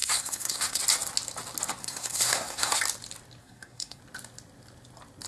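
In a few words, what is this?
plastic wrapper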